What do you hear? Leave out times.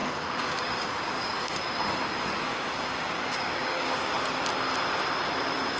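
A freight train hauled by a locomotive rolling slowly through a rail yard: a steady drone with faint scattered clicks.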